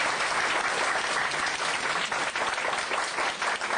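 An audience applauding, many hands clapping in a dense, steady stream.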